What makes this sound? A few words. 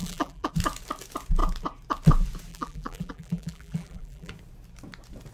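laughter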